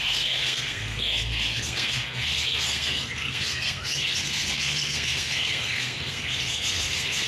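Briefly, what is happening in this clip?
Budgerigar chicks chirping in a steady stream of high calls, with soft rubbing as they are handled.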